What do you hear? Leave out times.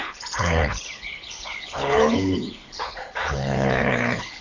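Brown bears growling and roaring as they fight in the water.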